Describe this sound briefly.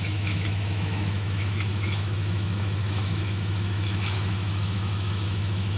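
Goat chops frying in a double-sided grill pan, with a steady low hum underneath.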